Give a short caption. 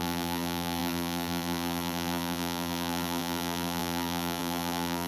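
Gas furnace blower motor running steadily, a constant rush of air with a low hum.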